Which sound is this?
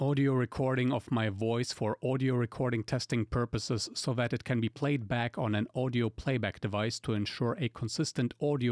Speech > Solo speech
Voice for Audio Recording Test Comparison
Voice recording for testing recording setups. "This is an audio recording of my voice for audio recording testing purposes so that it can be played back on an audio playback device to ensure a consistent audio subject while changing the environment to ensure comparability when comparing the end result, as opposed to when using some kind of audio source that is likely to be inconsistent."
speaking, talking, vocal